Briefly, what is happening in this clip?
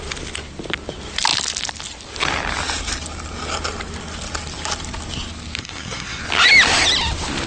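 Crunching and clinking of broken ice and gear as a winter fishing tip-up is handled and set back into a hole chipped in river ice.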